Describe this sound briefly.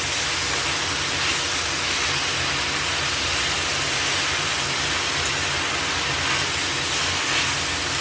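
Lettuce stir-frying in a hot stainless steel pan: a steady loud sizzle of the wet leaves in hot oil, with a few light scrapes of the wooden utensil turning them.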